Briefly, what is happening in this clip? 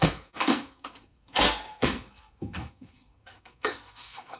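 Nerf N-Strike Blazin' Bow being shot repeatedly: the pull-back-and-release spring plunger firing its big foam arrows, with arrows smacking into the target and wall. It makes about twenty sharp thumps and smacks, often two in quick succession.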